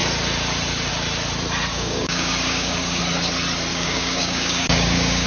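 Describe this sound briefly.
Pressure washer running steadily, its jet hissing as it sprays down a Jon boat hull, over a constant low hum from the machine.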